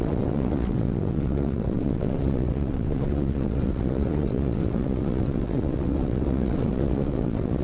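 Steady wind rush over the microphone of a motorcycle riding at highway speed. It is a loud, even low roar that covers any clear engine note.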